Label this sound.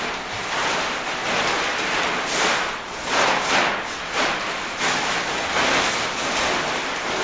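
noise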